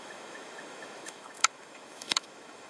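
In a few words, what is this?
camera handling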